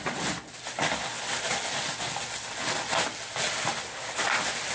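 Rustling and handling of a nylon backpack and the gear inside it as a bundle is dug out, with two sharper rustles, one about three seconds in and one near the end.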